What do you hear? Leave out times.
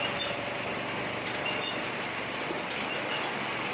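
Small petrol engine running steadily, driving a hydraulic log splitter and its chain conveyor, with sharp cracks and knocks of firewood being split and the pieces clattering onto the conveyor several times.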